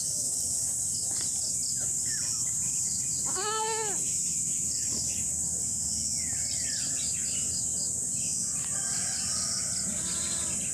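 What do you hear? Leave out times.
Steady high-pitched insect buzz with scattered bird chirps.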